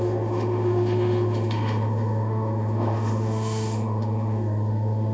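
A John Deere compact excavator's diesel engine running steadily under working load as it digs and swings a bucket of dirt, with a steady hydraulic whine over the engine hum; the whine's main pitch drops out about one and a half seconds in.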